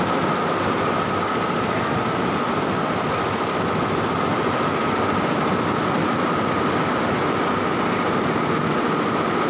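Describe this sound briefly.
Multi-head computerized embroidery machine (TG Premium heads) running, its many needles stitching at high speed in a steady rapid clatter with a constant high whine over it.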